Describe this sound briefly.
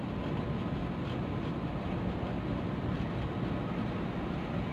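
Steady engine and road noise of an intercity coach on the move.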